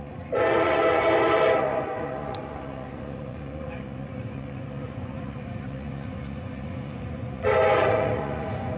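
Diesel locomotive air horn (CSX SD70AC) sounding two loud chord blasts: a long one about half a second in and a shorter one near the end. Between them the locomotive's engine and the train rumble steadily as it approaches.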